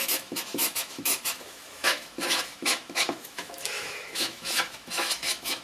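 Paint marker writing on a strip of card: an irregular run of short strokes, a few a second, as letters are drawn.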